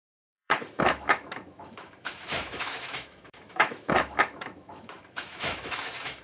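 Wooden handloom clacking in a steady working rhythm, starting about half a second in: a heavy thud about every second and a half with two or three lighter, sharp clacks between each.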